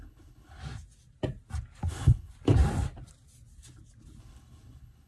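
Rustling and scraping of thick t-shirt yarn being drawn through stitches with an aluminium crochet hook, with a few sharp clicks between about one and a half and two and a half seconds in.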